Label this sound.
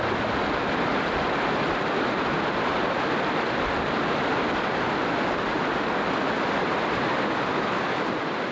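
river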